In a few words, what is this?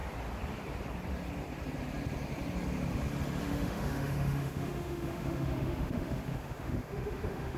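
wind noise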